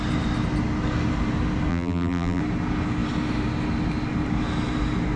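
Steady whir of a running fan with a constant low hum underneath, unchanging throughout.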